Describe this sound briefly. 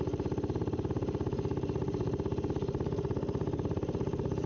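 Minibike's small engine running steadily as it is ridden along a dirt trail.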